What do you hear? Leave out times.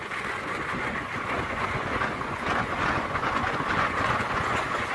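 Electric-hauled passenger express running along the track, heard from on board: a steady rumble and rush of wheels on rails with a fine continuous clatter.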